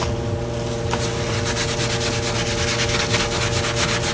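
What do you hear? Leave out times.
Paper towel scrubbed rapidly back and forth over oven-cleaner-softened paint on a steel deck lid, wiping the old paint layers off.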